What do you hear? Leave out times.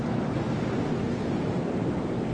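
Ocean surf breaking steadily on the beach, an even rushing wash.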